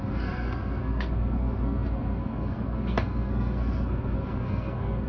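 A vinyl record being handled in its paper inner sleeve: a brief rustle and a few small clicks, the sharpest about two and a half seconds in, over a steady background hum.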